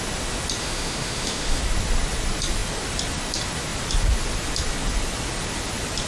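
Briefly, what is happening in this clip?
Irregular, scattered clicks of a computer mouse and keyboard during 3D modelling work, with occasional low bumps picked up by the microphone.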